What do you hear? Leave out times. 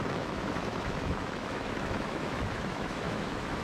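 Heavy rain pouring down on a sailboat and the water around it, a dense steady hiss.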